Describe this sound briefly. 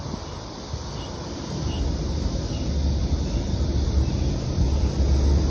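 Wind buffeting the microphone of a moving bicycle.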